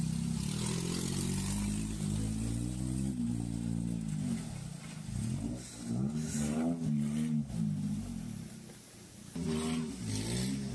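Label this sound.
car engine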